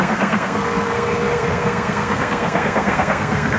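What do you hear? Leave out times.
BR Standard Class 4MT 2-6-0 steam locomotive No. 76017 hauling a train of coaches: its rhythmic exhaust beats mixed with the running of the coaches on the track.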